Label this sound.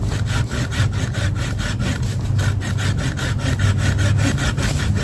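hand saw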